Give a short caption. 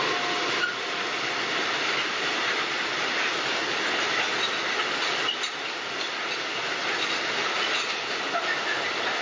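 Train running through the station with steady loud rolling and wheel noise.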